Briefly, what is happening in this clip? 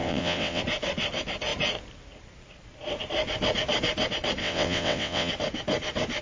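Sandpaper rubbed by hand over the weathered plastic of a monoblock chair in rapid back-and-forth strokes, a dry rasping scrub in three bouts with two short pauses. It is scouring off the chalky, eroded top coat.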